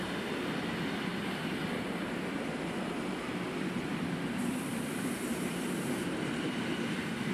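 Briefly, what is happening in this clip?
ED72A electric multiple unit passing close by at speed.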